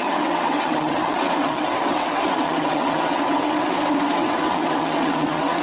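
Countertop blender motor running steadily, blending a frothy pink fruit drink in its jar.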